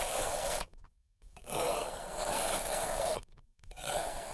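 A knife slicing through a block of blue kinetic sand mixed with Mad Mattr around a white kinetic sand core, giving a grainy scrape in separate strokes: one ending about a second in, a longer one in the middle, and another starting near the end.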